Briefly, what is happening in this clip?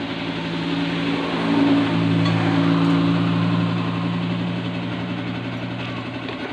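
A steady engine drone runs throughout.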